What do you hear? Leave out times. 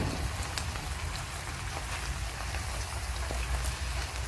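Eggplant slices frying in olive oil in a stainless steel pan: a steady sizzle with scattered small crackles and pops.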